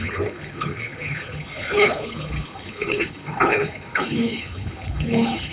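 Fish curry in thick, oily masala being stirred in a pan with a spatula: irregular wet squelching and bubbling from the simmering sauce, with a few light scrapes and knocks of the spatula against the pan.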